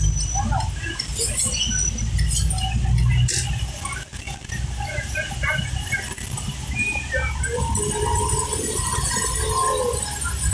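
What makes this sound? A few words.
car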